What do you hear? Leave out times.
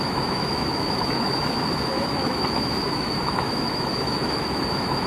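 Steady rushing of stream water over rocks, with a constant high-pitched whine over it.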